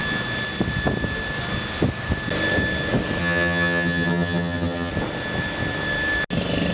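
Steady drone of small engine-driven machinery with a thin high-pitched whine, which cuts off about a second before the end.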